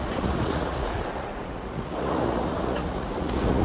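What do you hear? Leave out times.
Ocean swell surging and washing white water over a rock ledge, rising and falling in waves.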